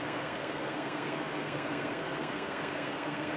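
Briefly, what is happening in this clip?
Steady room noise: an even hum and hiss that does not change.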